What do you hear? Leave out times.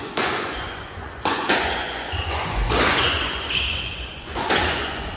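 Squash rally.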